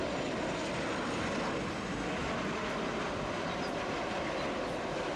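Airplane engine noise, a steady rushing sound with no clear pitch that neither rises nor falls.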